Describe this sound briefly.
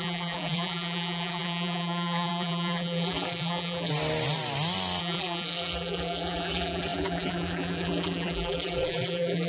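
Two-stroke chainsaw cutting through teak logs. It revs up into the cut and drops back again and again.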